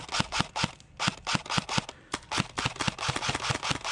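Airsoft guns firing: a rapid, uneven string of sharp shots, several a second.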